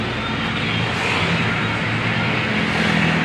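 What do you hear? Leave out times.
Steady road traffic noise with the low hum of engines running.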